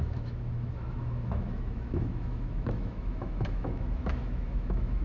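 Footsteps on wooden steps and a tiled floor, a knock roughly every two-thirds of a second, over a low steady hum.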